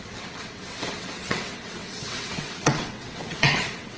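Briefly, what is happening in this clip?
Plastic wrapping and taped packing foam rustling and crackling as a parcel is unwrapped by hand.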